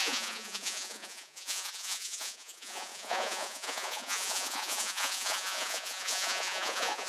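Plastic candy wrappers and packaging crinkling and crackling as they are handled, in dense, irregular rustles.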